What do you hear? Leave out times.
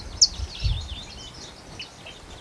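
Outdoor field sound from trail cameras.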